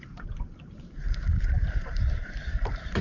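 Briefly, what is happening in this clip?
Sounds of fishing from a small boat.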